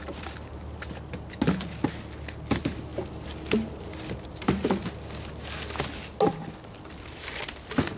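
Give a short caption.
Irregular sharp wooden knocks and cracks as sticks are chopped with a hatchet and laid on a pile of cut wood.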